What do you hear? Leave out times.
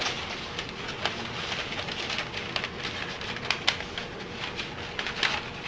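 Large paper strips rustling and crinkling as hands slide and fold them across a table, with many small crackles scattered through a steady rustle.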